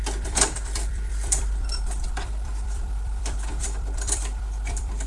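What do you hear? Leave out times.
Scattered small clicks and scrapes of a metal pick tool prying plastic connector latches and ribbon cables loose on a Canon MF216n laser printer's main circuit board.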